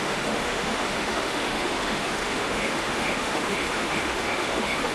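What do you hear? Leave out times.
Katiki waterfall: water cascading down a rock face, a steady rushing noise, with series of short high chirps heard over it at times.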